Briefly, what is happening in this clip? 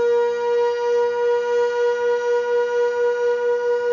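Sentry 16V1T-B electromechanical outdoor warning siren sounding the attack signal. Its wailing tone slides slowly down in pitch for most of the first two-thirds.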